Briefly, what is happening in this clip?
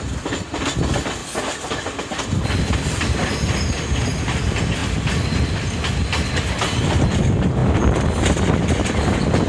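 Passenger train running, heard from an open carriage window: wheels clattering over the rail joints over a low rumble.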